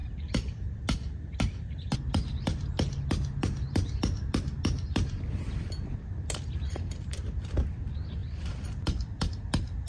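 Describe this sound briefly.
Pegs being hammered into the ground to pitch a windscreen.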